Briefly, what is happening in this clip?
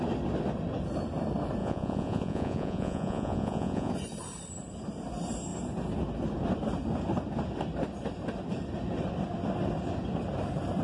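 Freight cars rolling past at close range.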